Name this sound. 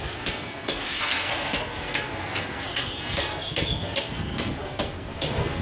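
butcher's knife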